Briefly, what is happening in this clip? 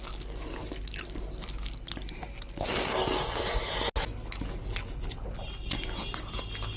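Close-up chewing and biting of chicken curry and rice eaten by hand: wet mouth clicks and lip smacks.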